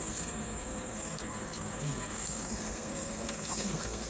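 Steady hiss and rumble of a tabletop gas yakiniku grill: the burner flames under the slotted iron grate and thick-cut beef sizzling on it.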